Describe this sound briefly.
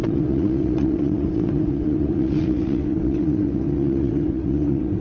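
Cabin noise of an Airbus A330-200 taxiing: a steady low rumble from the engines at taxi power with a constant hum running under it.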